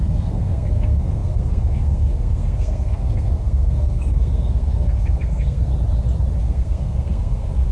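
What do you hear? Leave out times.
Outdoor ambience: a steady low rumble of wind on the microphone, with a few faint, scattered bird chirps.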